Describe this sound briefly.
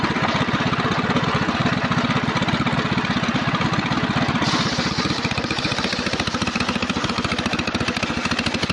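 Homemade circular sawbench running, its motor droning steadily while the large blade cuts lengthwise through a mahogany log. The tone and loudness shift suddenly several times.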